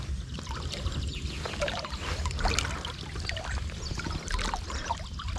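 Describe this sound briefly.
Water lapping and trickling against an inflatable float tube.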